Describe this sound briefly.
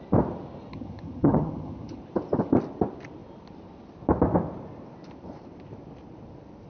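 Distant aerial firework shells bursting: a long irregular run of sharp bangs, often in quick pairs or clusters, each trailing off briefly.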